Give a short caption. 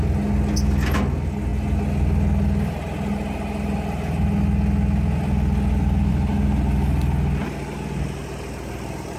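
Rat rod's carburetted engine idling.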